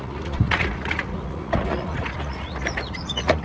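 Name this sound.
pushchair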